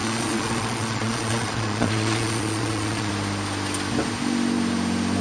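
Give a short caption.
Race car engine heard from inside the cockpit, accelerating hard through the gears.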